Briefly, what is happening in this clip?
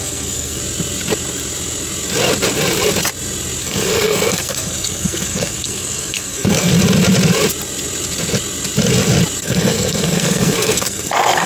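Industrial sewing machine stitching binding onto a cap visor in a series of short runs, about seven, with a steady motor hum between them.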